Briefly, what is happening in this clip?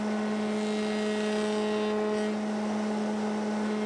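Spindle moulder running with a steady hum.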